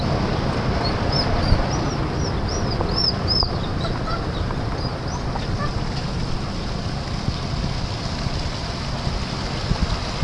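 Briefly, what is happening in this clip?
Steady rushing outdoor noise.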